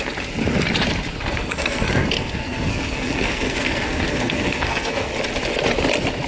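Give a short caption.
Mountain bike rolling over a rocky, leaf-strewn trail: a steady tyre rumble with many small clicks and rattles from the bike and the stones, and wind on the microphone.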